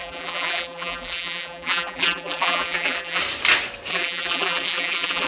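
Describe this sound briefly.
Newsprint wrapping paper rustling and crinkling as it is handled and folded around a bouquet.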